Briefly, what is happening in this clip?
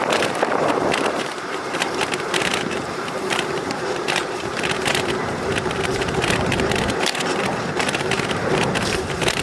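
Bicycle tyres rolling on a concrete path, with frequent rattling clicks from the moving bike and wind buffeting the microphone.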